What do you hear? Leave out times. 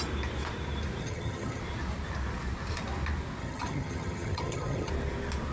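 Irregular light clicks and taps.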